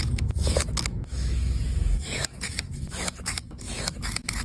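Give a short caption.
Spatula scraping and scooping a thick whipped body scrub in glass jars: a dense run of crackly scrapes and clicks over a low rumble.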